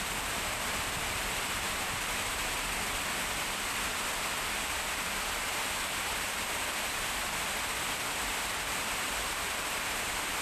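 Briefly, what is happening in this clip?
Heavy rain falling in a downpour, a steady, even hiss.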